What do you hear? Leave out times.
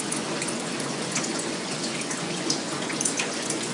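Thin stream of water trickling from a kitchen faucet into a stainless steel sink, with many irregular drips and splashes ticking on the metal.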